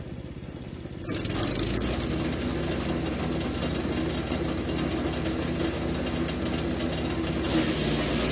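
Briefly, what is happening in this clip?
Jansen GTS-1500E wood chipper running at speed, chewing eucalyptus branches in several noisy spells of crackling and shredding over its steady engine note.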